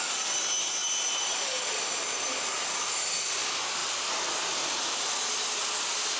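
SKX CNC 1200 aluminium drilling and milling machine running inside its enclosure: a steady machine hiss with several high, steady whining tones over it.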